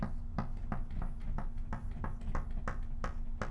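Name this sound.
chalk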